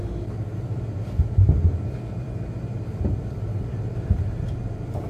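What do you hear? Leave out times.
Steady low machine hum, with a few knocks and thumps as beef rib pieces are handled and set down on the cutting board.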